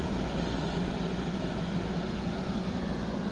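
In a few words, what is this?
backhoe loader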